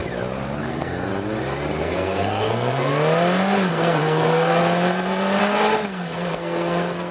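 Car engine heard from inside the cabin, pulling away and accelerating: its note climbs for about four seconds, drops as it changes up a gear, climbs again and drops once more with a second upshift about six seconds in, then runs steadily.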